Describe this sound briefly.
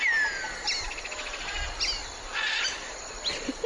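Birds chirping and whistling in a series of short calls, some sliding down in pitch, over a steady outdoor background.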